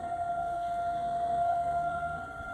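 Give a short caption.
Outdoor tornado warning siren sounding a steady tone during a drill.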